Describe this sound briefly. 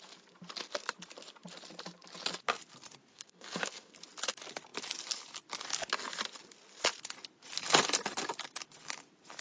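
A cardboard parcel being unpacked by hand.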